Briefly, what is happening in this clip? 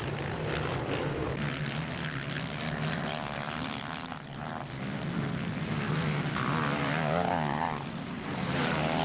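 Several racing quad bikes (ATVs) running on a dirt motocross track, a steady engine drone from the pack.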